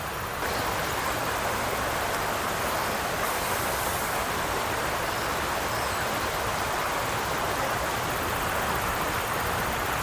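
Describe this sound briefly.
Shallow river running over rocks.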